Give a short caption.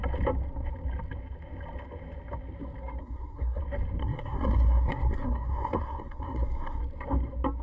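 Optimist dinghy under sail: wind rumbling on the on-board microphone, water washing against the hull, and irregular sharp knocks from the hull and rigging.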